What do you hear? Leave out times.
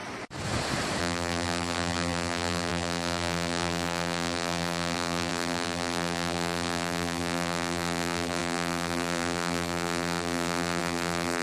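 Shallow mountain stream rushing over boulders and rocks, a steady noise of running water.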